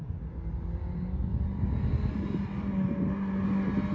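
1986 Porsche 944's 2.5-litre four-cylinder engine pulling hard at high revs. Its pitch climbs over the first second or so, then holds steady and high while it grows louder.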